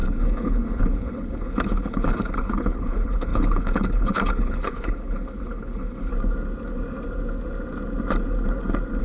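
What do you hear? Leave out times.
Tyre rumble and jolting rattles of an eBike ridden over a rough, cracked towpath, picked up by the bike-mounted camera, with a steady low rumble and a faint steady whine underneath.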